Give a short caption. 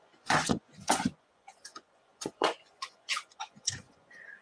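A series of sharp clicks and taps from a plastic stamp ink pad case being handled and set down.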